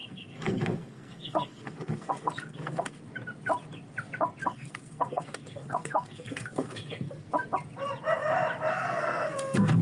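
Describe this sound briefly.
Chickens clucking while foraging, with many short sharp taps throughout as they peck at a hard dirt floor.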